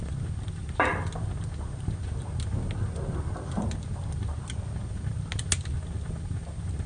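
Steady low hum of room tone, with a short rustle about half a second in, a softer one a couple of seconds later and a few faint clicks.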